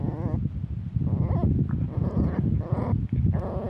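Puppy whining and yelping in about five short, wavering cries over a low rumble while the mother dog mouths it in play.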